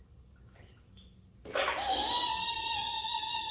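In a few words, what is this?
bathtub water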